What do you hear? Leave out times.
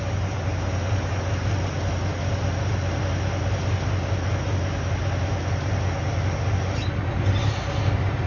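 Diesel engine of a semi tractor idling steadily.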